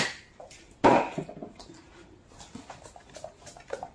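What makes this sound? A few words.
spray bottle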